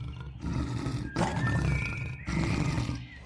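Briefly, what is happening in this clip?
A large animal roaring.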